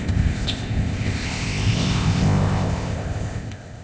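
A motor vehicle passing close by: a low engine rumble that swells about two seconds in and fades away near the end.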